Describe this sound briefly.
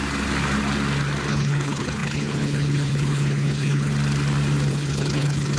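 Helicopter running on the ground with its rotor turning ahead of take-off: a loud, steady drone with a strong low hum.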